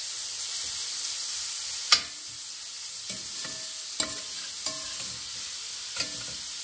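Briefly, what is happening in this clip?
Chicken thigh pieces browning in hot olive oil in an aluminum pot: a steady sizzle, with a metal spoon clinking and scraping against the pot now and then as the meat is stirred, the pot ringing briefly after the sharper knocks.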